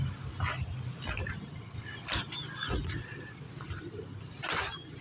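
A steady high-pitched drone of insects, with a few faint knocks and taps.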